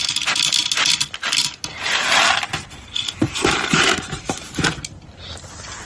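Rustling and scraping handling noises, then a few soft knocks about three seconds in, growing quieter toward the end.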